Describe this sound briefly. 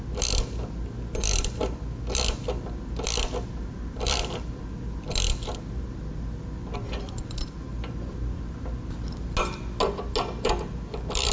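Hand socket ratchet with a 13 mm socket clicking as it is swung back and forth on a bolt, in runs of quick clicks broken by a few pauses. The hinge bolts are being snugged down, not yet tightened all the way.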